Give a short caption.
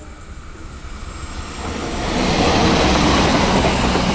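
Indonesian diesel-hauled passenger train.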